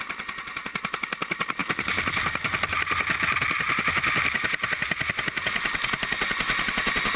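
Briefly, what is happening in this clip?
Helicopter approaching and landing close by.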